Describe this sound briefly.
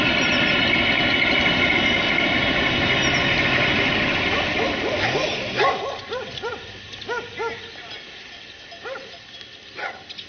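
CFR Class 060-DA diesel-electric locomotives running as they haul a freight train.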